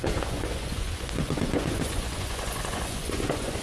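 Scattered sharp pops and cracks at irregular intervals, over a steady low rumble.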